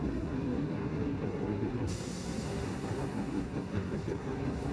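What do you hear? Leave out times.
CSX double-stack intermodal freight train's loaded well cars rolling past close by: a loud, steady noise of steel wheels running on the rails, with no pause.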